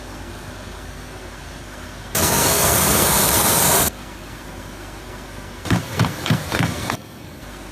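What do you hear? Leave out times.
Shoemaking workshop noise.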